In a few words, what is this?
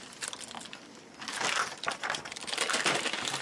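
copper tape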